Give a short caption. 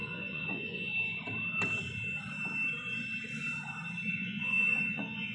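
Workshop clatter of steel hand tools on a rubber conveyor belt during splicing.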